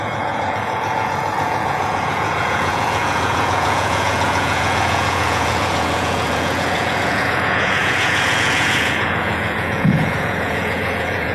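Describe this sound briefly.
Diesel semi truck running steadily, growing louder as it is passed up close.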